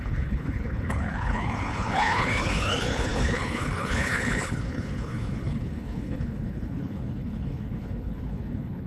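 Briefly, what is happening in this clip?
Traxxas Ford Raptor-R RC truck's brushless electric motor whining up and down in pitch as the truck accelerates and slows through passes, over a steady low rumble.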